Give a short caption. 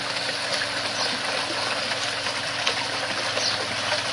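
Small fountain jet in a garden pond splashing steadily back onto the water surface.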